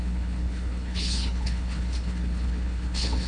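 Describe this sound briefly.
The servo motors of an Arduino-driven delta robot arm whir in short high-pitched bursts as the arm moves.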